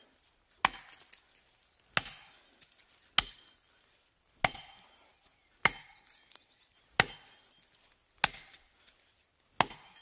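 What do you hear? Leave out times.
Axe blade chopping into the trunk of a standing pine tree, cutting the felling notch near its base.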